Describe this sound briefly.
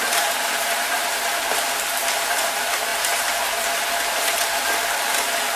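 Steady rain falling, a dense, even patter of many small drops.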